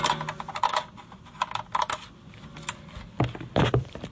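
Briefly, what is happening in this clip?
An irregular series of small sharp clicks, taps and short scrapes from a camera body and lens being handled: the lens with its chipped bayonet adapter going onto the camera and its controls being worked.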